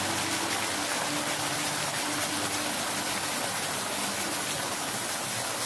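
Fountain jets spraying up and splashing down into a pond, a steady rushing splash of falling water.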